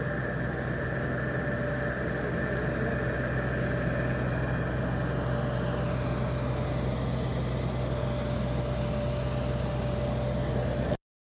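Steady mechanical drone with a low hum and a constant whine over it, cutting off abruptly near the end.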